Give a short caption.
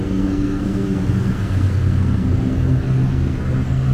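Busy road traffic: cars and motorcycles running and passing close by.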